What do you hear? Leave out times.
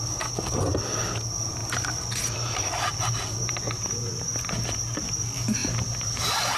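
Night insects trilling steadily on one high note.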